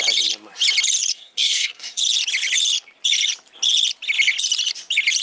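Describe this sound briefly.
Hand-fed pacific parrotlet and budgerigar chicks begging for food: rapid, raspy, high-pitched begging calls in quick runs with short breaks.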